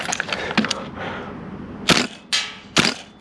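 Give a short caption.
VFC BCM MCMR gas-blowback airsoft rifle firing single shots and short quick strings, each shot a sharp clack of the bolt cycling.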